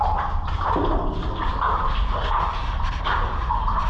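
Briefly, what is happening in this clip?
Rushing water from a river in a gorge, a steady rush.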